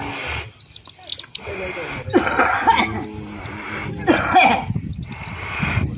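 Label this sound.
cattle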